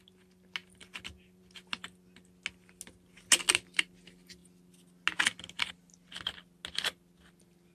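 Plastic drink bottle being handled by its screw cap: irregular clicks and crackles of the cap and thin plastic, with the loudest clusters a little past a third of the way in and again about two-thirds in. A steady low hum runs underneath.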